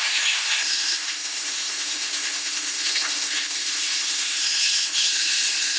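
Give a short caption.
Power tool cutting or sanding wood: a steady noise with a high motor whine.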